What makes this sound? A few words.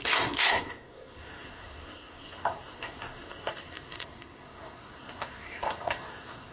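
power driver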